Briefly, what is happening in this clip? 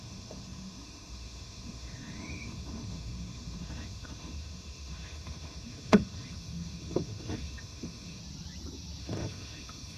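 Steady high insect chorus from the surrounding woods, with a few sharp knocks and taps from the small fishing boat and tackle scattered through it.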